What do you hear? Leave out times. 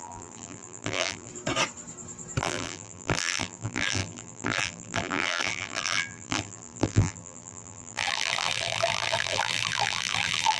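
A quick, irregular run of about ten knocks and scrapes.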